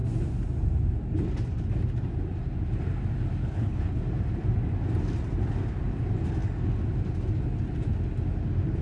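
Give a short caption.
City bus running.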